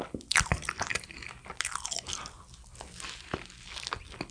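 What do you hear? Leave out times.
A person eating soft sweet bread close to the microphone: irregular bites, chewing and sharp wet mouth clicks.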